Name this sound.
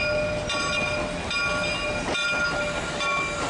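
locomotive bell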